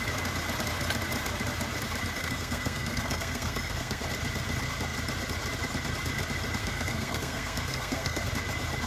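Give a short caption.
Wood lathe running steadily with a constant high whine, while a hand-held turning tool scrapes and cuts the spinning wood.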